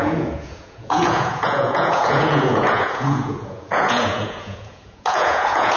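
Table tennis ball struck or bounced on the table or a bat: three sharp hits, each ringing out and fading in the hall's echo, over faint background voices.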